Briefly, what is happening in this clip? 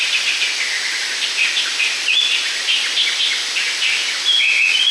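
Many birds chirping continuously in coconut palms, in rapid high notes, over a soft steady hiss of wind through the palm fronds.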